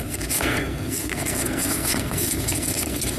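A stack of Pokémon trading cards handled and slid apart card by card, giving a run of small crisp clicks and light rustles.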